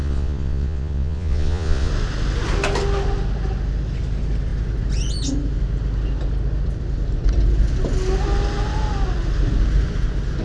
The harbor in Santa Cruz de La Palma performs a kind of Sing Sang.
A mix created by the wind, the waves pushing into the sheltered harbor basin, the pontoons that are always slightly in motion, and the running engines of the just loading large ferries.